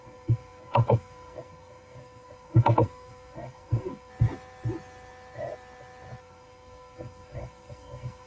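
Two loud double clicks at a computer, about two seconds apart, then softer scattered taps and knocks, over a steady electrical hum with several high whining tones.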